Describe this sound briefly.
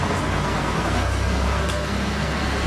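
Diesel engine of a London Transport RT-type AEC Regent III double-decker bus running as the bus draws nearer.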